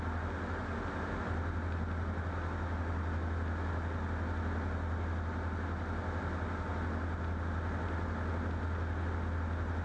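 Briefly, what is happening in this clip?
Light aircraft's piston engine and propeller running steadily, a constant low drone with no change in power.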